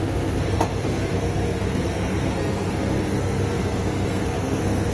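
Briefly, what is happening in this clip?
Truck diesel engine running steadily with a low, even drone, powering the hydraulics of a Fassi F380 loader crane as its boom folds down into the stowed position.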